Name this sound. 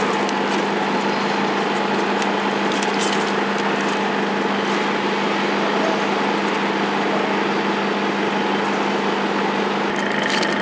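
machine hum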